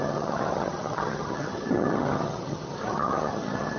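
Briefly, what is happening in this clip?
Bowling-alley crowd and lane noise.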